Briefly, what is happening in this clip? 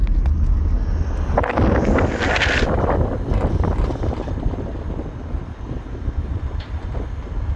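Wind buffeting the microphone over the steady low rumble of a moving vehicle.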